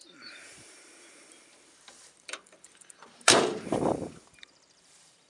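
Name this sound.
truck door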